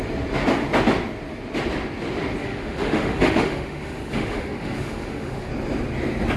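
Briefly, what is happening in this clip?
Moscow metro train running in the tunnel, heard from inside the passenger car: a steady rumble of wheels on the rails.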